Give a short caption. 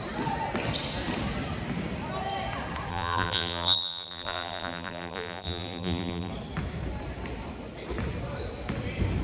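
Echoing gym crowd chatter with a basketball bouncing on a hard court.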